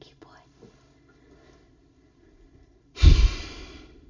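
A few faint small clicks, then, about three seconds in, a sudden loud breath blown close into the vocal microphone with a low pop, fading within a second.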